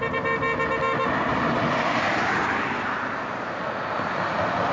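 Police car horn sounding a rapid run of short toots for about a second and a half, followed by the rush of vehicles passing close by, swelling twice.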